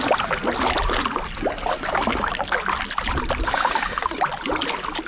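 Kayak being paddled across choppy water: irregular splashing and trickling from the paddle blades, with small waves lapping at the hull.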